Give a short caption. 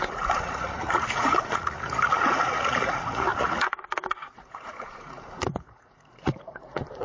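Steady wash of shallow water lapping against rock.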